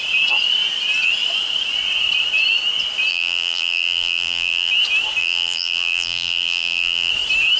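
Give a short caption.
Chorus of spring peepers: many high, short peeps overlapping into a continuous shrill wall of sound.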